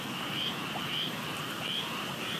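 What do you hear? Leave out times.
Frogs calling in a steady chorus of repeated high, pulsing calls over the hiss of falling rain.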